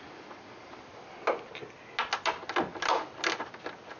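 Ratchet wrench clicking as it turns a bolt holding the new radiator in place. The sharp clicks start about one and a half seconds in and come in small groups, several a second.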